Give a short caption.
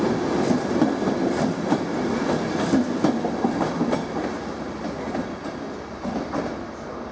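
Class 67 diesel locomotive's EMD two-stroke V12 engine running with a steady low drone as the train approaches and passes.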